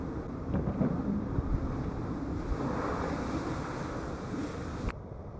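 Blizzard wind buffeting the microphone over storm-surge surf washing in. A rushing hiss of water swells from about halfway, then cuts off suddenly about five seconds in, leaving softer wind noise.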